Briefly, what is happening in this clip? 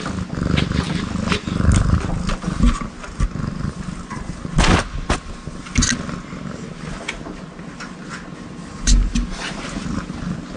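Black-and-white kitten purring steadily, with three short meows.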